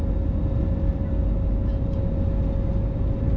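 Cabin noise of an Airbus A320 taxiing on the ground, its IAE V2500 engines at idle: a loud, steady low rumble with a steady whine held on one pitch.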